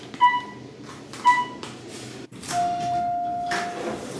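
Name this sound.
elevator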